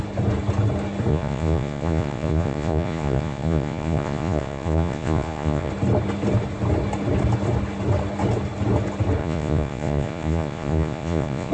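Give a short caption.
Bosch WFCX 2460 front-loading washing machine mid-wash: the drum turns, sloshing water in uneven surges with a motor hum underneath.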